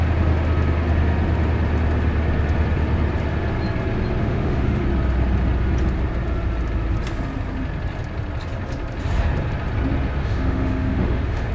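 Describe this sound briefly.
A 1996 Isuzu Cubic KC-LV280N city bus with a manual gearbox, heard running on its route: the diesel engine pulls and eases off several times, with its pitch rising and falling.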